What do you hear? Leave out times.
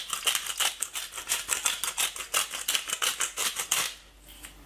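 A spice jar of dried garlic-and-tomato seasoning shaken out over the chicken.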